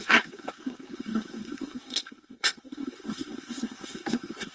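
A hand mixing and pressing flour into sourdough starter in a glass bowl to work it into a stiff dough: faint soft rustling and squishing. There is one sharp click against the bowl just after the start.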